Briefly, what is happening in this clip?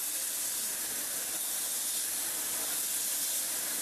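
Steady hiss of an automatic laser welding machine at work.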